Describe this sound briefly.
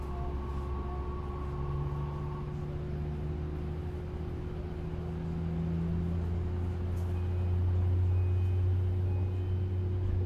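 Tokyo Monorail 10000 series train running, heard from inside the car: a steady hum over a low rumble.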